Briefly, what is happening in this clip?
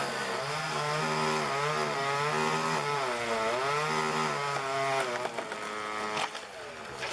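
Small gas chainsaw running up in a tree while cutting a limb.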